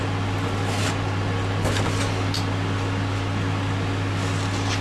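Steady low hum of room noise, like a fan or mains hum, with a few faint light ticks.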